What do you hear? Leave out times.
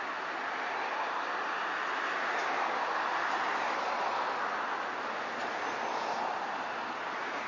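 Street traffic noise beside a tram line, with a tram running on the rails and pulling away early on.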